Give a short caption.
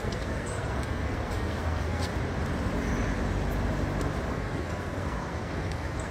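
Road traffic: vehicles running past on a road.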